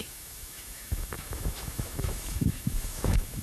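A pause picked up by a handheld microphone: a short breath right at the start, then scattered soft thumps and clicks of handling and movement, with faint whispering.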